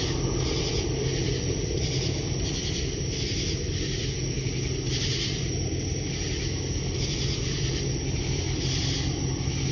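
Distant Boeing AH-64E Apache helicopters giving a low, steady drone, under night insects chirping in an even pulse about once or twice a second.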